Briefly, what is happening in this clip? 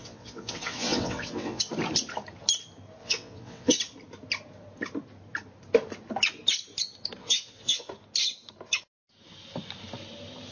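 Water splashing and sloshing in a tub as a baby monkey is dipped and held in its bath, with drips falling back into the water.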